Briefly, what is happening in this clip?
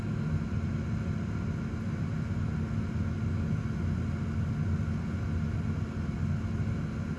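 Steady low hum and rumble of a running motor, even and unchanging throughout.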